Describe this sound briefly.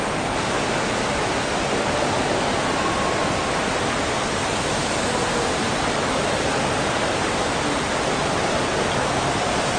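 Steady, unbroken rushing of a large indoor waterfall, an even roar of falling water that does not change in level.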